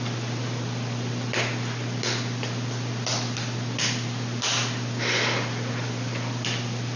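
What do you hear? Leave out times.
Sharp slaps and claps of hands striking each other and the body during sign language, about ten scattered irregularly.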